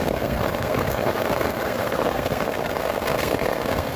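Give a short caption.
Heavy rain beating on the tent's fabric, a dense steady patter that dips briefly several times.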